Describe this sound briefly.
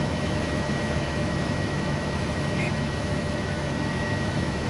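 A heavy forklift's engine running steadily, heard from inside its enclosed cab, with a steady whine over the hum.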